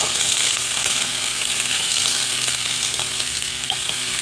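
Vegetables sizzling on the hot nonstick grill plate of a Starfrit Rock smokeless electric grill: a steady hiss with scattered small pops.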